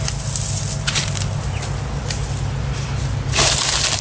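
Dry cauliflower seed stalks rustling as they are snipped and handled, with a few light clicks and a louder rustle near the end, over a steady low background hum.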